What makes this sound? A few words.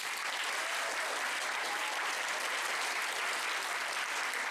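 audience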